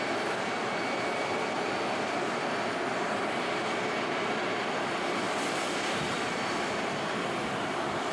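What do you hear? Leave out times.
Boeing 747-400D's four jet engines running at taxi power as the airliner taxis: a steady rushing roar with a faint high whine held throughout.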